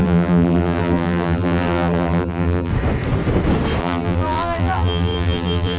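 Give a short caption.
Motorcycle engine running at a steady road speed, with wind rushing over the microphone.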